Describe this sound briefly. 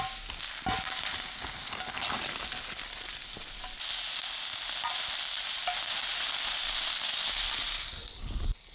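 Bratwursts sizzling in a skillet over a campfire.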